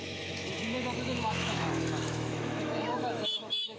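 A motor vehicle's engine hum building up and passing, then two short horn beeps near the end.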